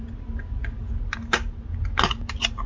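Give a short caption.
Plastic eyeshadow compact handled and its lid clicked open: a few light clicks and taps.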